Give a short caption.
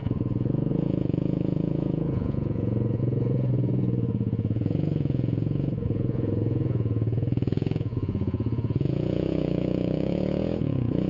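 125cc Zongshen single-cylinder four-stroke pit bike engine running under way, its revs rising and falling as the rider opens and closes the throttle.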